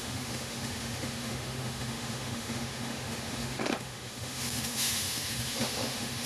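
Cookware sounds as onions are stirred in a wok with a silicone spatula, over a steady low hum. One sharp knock on the pan comes about three and a half seconds in, followed by a few lighter scrapes.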